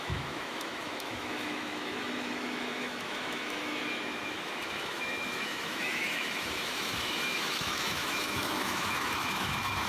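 Model train rolling along the track, a steady rumble of wheels on rail that grows louder as the diesel locomotive draws near toward the end.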